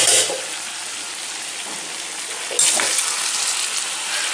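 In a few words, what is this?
frying pan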